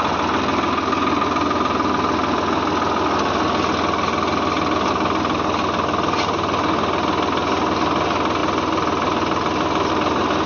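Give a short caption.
Swaraj 742 XT tractor's three-cylinder diesel engine running steadily as the tractor drives along.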